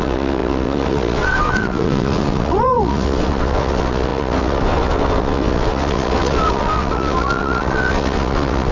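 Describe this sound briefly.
Wind rushing over the microphone on a snowboard run through fresh powder, with the board's steady hiss through the snow.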